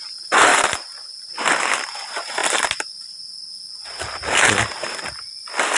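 Footsteps pushing through tall dry grass and weeds, five rustling, crunching steps spaced about a second apart.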